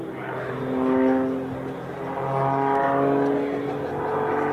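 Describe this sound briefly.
Extra 300 aerobatic monoplane's piston engine and propeller working through aerobatic manoeuvres.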